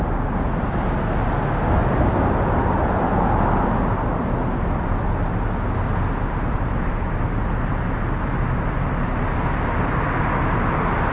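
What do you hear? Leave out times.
Steady low rumble of traffic in a covered lower-level street.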